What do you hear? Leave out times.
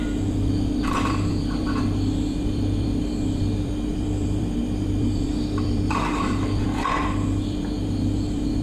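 Occasional light clinks and taps of hands and biscuits against glassware as coffee-dipped biscuits are laid into a glass dish.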